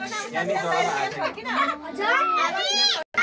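Children and adults chattering and squealing excitedly, many high voices overlapping, with a short hiss of a party snow-spray can near the start. The sound drops out completely for a moment near the end.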